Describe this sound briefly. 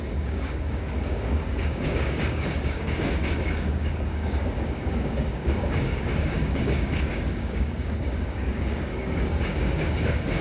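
Freight cars (covered hoppers and tank cars) rolling past close by: a steady, loud rumble of steel wheels on rail, with repeated clacking as the wheels cross rail joints.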